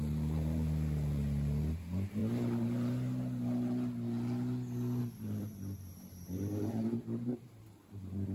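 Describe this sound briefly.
Off-road 4x4's engine working under load.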